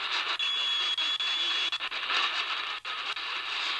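Hiss and static from the QFX R-35's small speaker as it is tuned across the AM band between stations, with a weak station faintly under the noise. A thin steady whistle sounds for about a second and a half near the start, and there are a few sharp crackles, the loudest about three seconds in.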